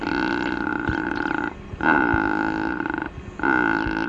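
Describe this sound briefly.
Secretarybird calling.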